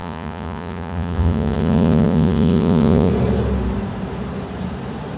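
A low engine hum from a motor vehicle that swells about a second in, holds for a couple of seconds and fades away.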